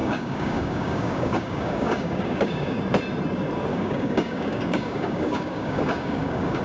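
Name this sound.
train wheels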